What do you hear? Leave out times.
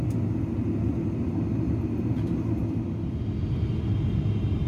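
Boeing 777-300ER cabin noise on final approach and landing: a steady low rumble of engines and airflow.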